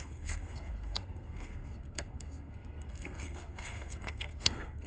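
Scattered small clicks and scrapes of a small pick prying at the plastic latch of an orange high-voltage cable connector, with a sharper click near the end.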